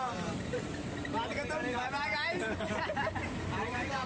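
A group of young men's voices laughing and calling out together inside a moving bus, over the steady low rumble of the bus engine.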